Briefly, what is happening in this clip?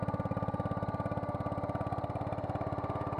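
Kohler K241S single-cylinder engine of a Wheel Horse 953 garden tractor running steadily at an even speed.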